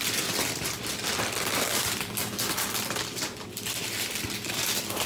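Clear plastic bags of diamond-painting drills crinkling as they are handled, with a louder rustle about one and a half seconds in.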